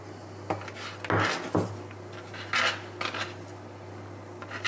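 Kitchen knife knocking and scraping against a bowl and a chopping board as chopped spring onion is pushed into the bowl. Several sharp knocks come in the first two seconds, the loudest about a second in, then a short scrape, and lighter taps near the end.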